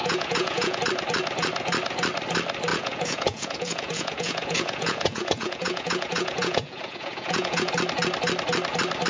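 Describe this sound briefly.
1946 Cooper TB two-horsepower hit-and-miss stationary engine turning over and running, a steady rapid mechanical clatter, just started after cranking.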